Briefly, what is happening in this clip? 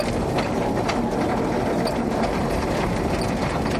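Narrow-gauge forest-railway motor car running along the track: a steady engine-and-running rumble with occasional sharp clicks.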